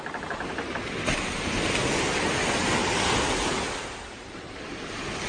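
Sea waves washing in, a rushing noise that swells, ebbs about four seconds in and builds again.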